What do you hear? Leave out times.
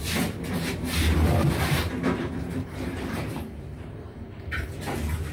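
Several cats eating rice off a board: irregular small clicks and scrapes of mouths against the board, with chewing and licking.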